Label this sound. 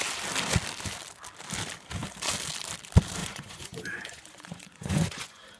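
plastic bag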